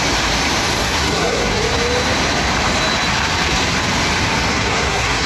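A trolleybus pulling away from the stop: its electric motor gives a faint rising whine about half a second in, over a steady hiss of traffic on the wet road.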